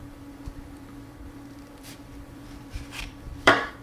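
Small clicks from handling a homemade paper ballistics knife's binder-clip trigger and twisted paper-clip latch, with one sharp click a little before the end, under a steady low hum.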